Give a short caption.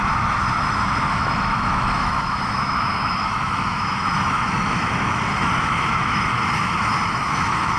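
Bombardier CRJ regional jet's twin rear-mounted turbofan engines running.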